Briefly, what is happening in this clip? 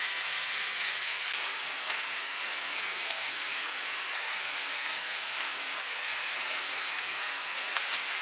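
Beaten egg and wild greens sizzling in hot oil in a steel pot over a small wood-burning stove.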